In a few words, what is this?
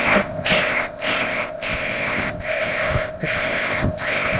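wood lathe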